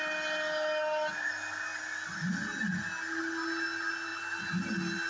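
Router spindle on a homemade CNC machine running at high speed while carving an MDF panel, a steady high whine with two brief swells about two and a half and four and a half seconds in.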